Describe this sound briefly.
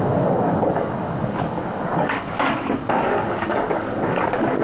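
Skateboard wheels rolling on concrete, with sharp clacks of the board popping, hitting coping and ledges, and landing several times.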